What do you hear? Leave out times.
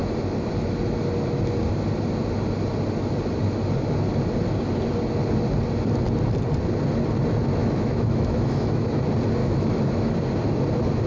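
Steady road and engine noise inside a moving car's cabin: a low rumble from tyres and engine with a faint steady hum.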